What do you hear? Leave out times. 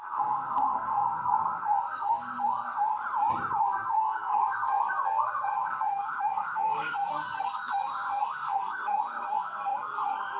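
Police convoy siren sounding a rapid yelp.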